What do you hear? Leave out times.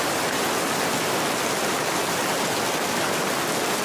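Steady rain, an even hiss with a fine patter of drops.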